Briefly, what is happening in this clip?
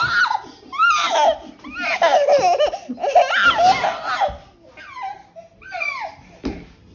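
Laughter in many short bursts, a baby's laughing among it.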